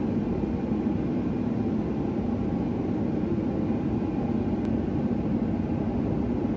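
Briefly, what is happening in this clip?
A steady, loud mechanical drone, like a large fan or blower running, with a faint hum in it and no change from start to end.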